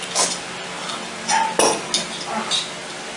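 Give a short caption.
Forks scraping and clinking against plates of noodles during eating: scattered short clinks.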